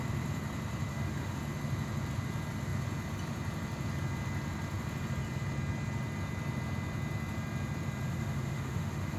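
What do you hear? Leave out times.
Steady drone of an engine running without change, with a thin steady whine above it.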